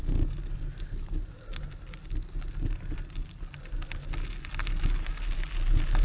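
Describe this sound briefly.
Mountain bike tyres rolling and crunching over a wet gravel and dirt track, with frequent small clicks and rattles and a low rumble of wind on the microphone.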